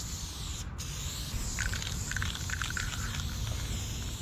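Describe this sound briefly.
Aerosol spray-paint can hissing in long runs broken by short pauses, as a graffiti piece is painted.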